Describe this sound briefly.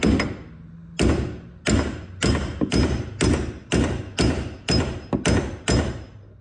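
Steel hammer blows on a ball joint separator, driving its fork between the upper wishbone ball joint and the rear hub upright to split the joint.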